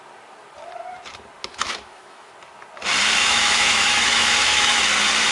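A few faint clicks, then about three seconds in an HO-scale slot car's electric motor starts suddenly and runs steadily on a roller dyno with an even whir. It is drawing about 0.49 A at 9 V, a reading the owner calls horrible: a sign that something is very wrong with the car.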